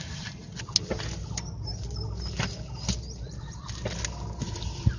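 Hands digging into and breaking apart clods of wet mud, giving scattered short sharp clicks and crunches, about one a second.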